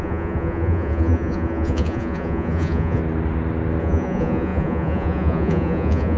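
Steady low mechanical hum with several held tones, growing slightly louder, from a running engine or machine. Faint scattered clicks over it fit cats crunching dry cat food.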